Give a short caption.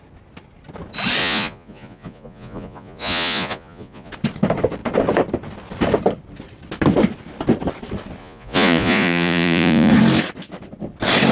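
Cordless drill driving screws into wood: the motor runs in about six short bursts.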